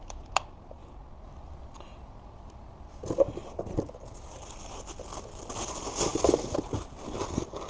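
Plastic packaging bags and cardboard rustling and crinkling as hands rummage through a box of parts, with a single sharp click about half a second in. The rustling starts about three and a half seconds in and grows busier toward the end.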